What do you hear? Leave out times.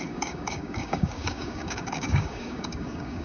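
HP all-in-one inkjet printer printing.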